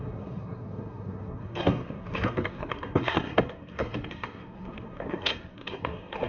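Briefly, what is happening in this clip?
Handling noise from unpacking and arranging small items: plastic wrapping rustling.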